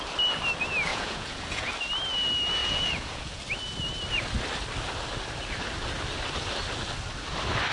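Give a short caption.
Rough, steady rushing of snow as a person slides down a steep snowfield on their back, boots ploughing through soft snow, with wind buffeting the microphone.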